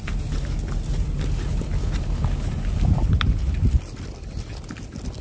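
Wind buffeting the microphone in a low rumble, with footsteps on gravel as a man walks; the rumble drops away suddenly about three and a half seconds in.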